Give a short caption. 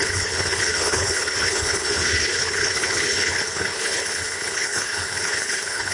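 Electric hand mixer running steadily at a loud, even pitch, its two beaters whipping thin liquid ingredients (buttermilk and milk) in a bowl.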